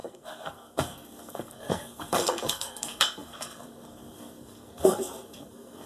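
Scattered clicks and clatter of metal kitchen utensils being handled, with one short yelp about four and a half seconds in.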